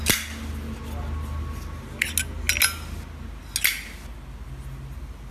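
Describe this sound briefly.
Zippo 1935 Replica brushed chrome lighter being handled, giving a scattered series of sharp metallic clicks.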